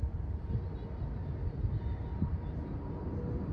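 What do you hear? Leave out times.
Distant Boeing 747 jetliner on approach: a low, steady jet rumble.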